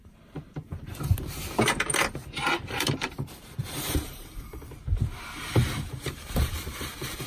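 Irregular metallic clicks and clinks of loose metal parts and tools being handled, a scatter of short, sharp taps that are loudest about one and a half and two and a half seconds in.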